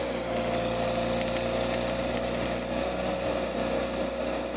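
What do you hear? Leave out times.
Electric arc welding on a quad's handlebar mount: a continuous crackling hiss from the arc, over a steady engine hum.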